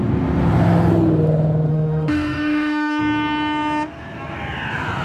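Car engines and traffic running, then a vehicle horn sounds one steady note for about two seconds, starting a couple of seconds in and cutting off sharply. Engine and tyre noise swells again near the end.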